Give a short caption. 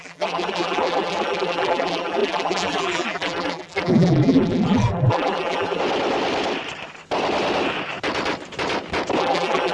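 Rapid automatic gunfire in long sustained bursts.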